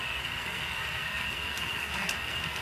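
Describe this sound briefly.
HO scale model freight train running steadily on the layout track, a low rumble with a thin steady whine above it.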